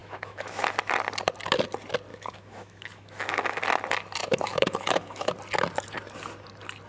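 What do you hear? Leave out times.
A pet dog close to the microphone, panting in short irregular bursts.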